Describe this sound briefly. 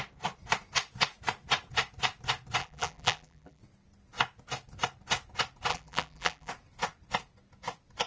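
Chef's knife slicing a raw potato thinly on a slate cutting board.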